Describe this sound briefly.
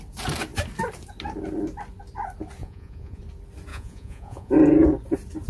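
Four-week-old puppies whining and yelping as they play-fight.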